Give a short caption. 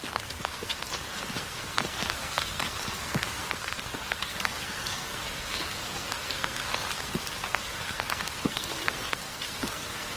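Steady rain, with many sharp ticks of single drops.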